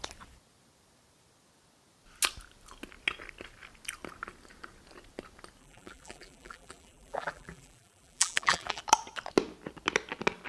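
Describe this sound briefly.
Crunchy chewing and biting sounds.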